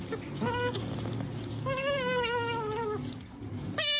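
Pet otter calling for snacks with high-pitched calls: a short call, then a longer one that slowly drops in pitch, and a much louder call starting near the end.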